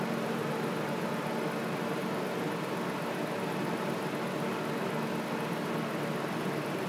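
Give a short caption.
Car engine idling steadily with a steady hum while it takes in oxy-hydrogen (HHO) gas during a carbon-cleaning treatment.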